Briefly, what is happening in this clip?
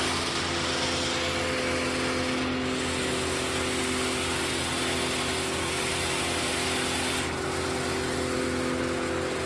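Fire truck's engine running its water pump with a steady drone under a loud, even rush of noise.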